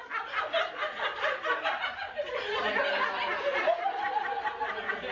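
A large group of women laughing together, many voices overlapping in giggles and chuckles. In the second half one voice holds a long, steady note over the laughter.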